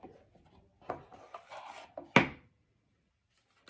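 Small wooden box being handled: its wooden lid rubbed and slid, with paper rustling, then one sharp wooden knock about two and a half seconds in, and a faint click near the end.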